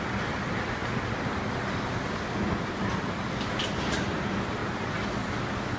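Magaldi Superbelt steel conveyor running with a steady mechanical rumble and hum while carrying castings. A few sharp clicks, two close together about three and a half seconds in and one near the end.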